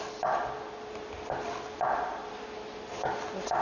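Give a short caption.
Small kitchen knife slicing a large onion into strips on a cutting board: about eight sharp knocks of the blade on the board, unevenly spaced, several in quick pairs.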